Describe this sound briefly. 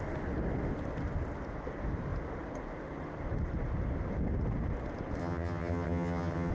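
Steady rushing noise of a bicycle ride on wet pavement: wind buffeting the camera's microphone, mixed with the hiss of tyres on the wet surface.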